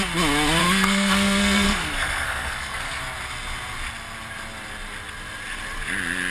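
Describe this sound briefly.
Kawasaki KX125 two-stroke dirt bike engine, its pitch climbing and falling again and again as it is throttled up and eased off, with wind rushing over the helmet camera's microphone.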